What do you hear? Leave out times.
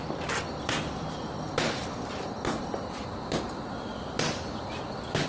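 Palm and fist strikes on hand-conditioning bags.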